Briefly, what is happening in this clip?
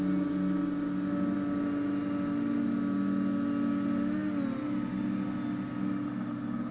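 Bixler 3 foam RC plane's electric motor and propeller droning steadily in flight.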